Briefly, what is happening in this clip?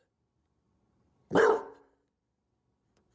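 English bulldog barking.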